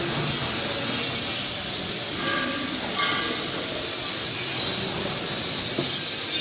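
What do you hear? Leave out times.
A steady, even hiss that holds at one level throughout, with faint scattered clatter beneath it.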